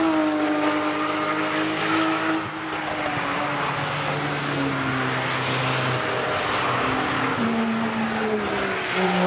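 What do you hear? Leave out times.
Cars lapping a race track at speed, engines revving hard: the engine notes climb and fall several times as the cars accelerate through the bends and pass.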